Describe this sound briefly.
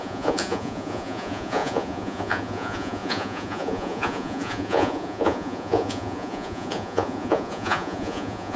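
Scattered light plastic clicks and taps as a push-fit 12-volt accessory power socket and its retaining ring are handled and fitted into a motorcycle's plastic fairing panel.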